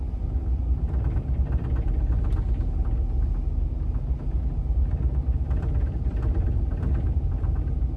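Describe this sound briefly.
Towboat's diesel engines running steadily under way, pushing a tow of barges: a constant deep drone with a steady hum over it.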